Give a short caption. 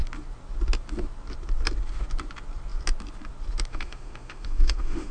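Rubber bands being stretched over and snapped onto the pins of a plastic Rainbow Loom, with fingers tapping on the loom.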